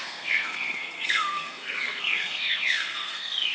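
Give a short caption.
Birds chirping, many quick high calls overlapping, each sliding down in pitch.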